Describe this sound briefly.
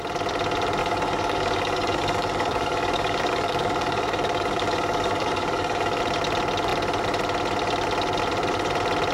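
Film projector running.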